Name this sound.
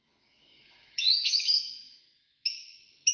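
lovebird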